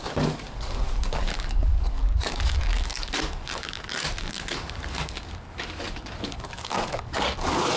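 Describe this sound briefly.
Cardboard box and plastic wrap being handled and opened.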